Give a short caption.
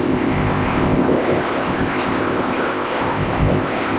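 Jet airliner engines running.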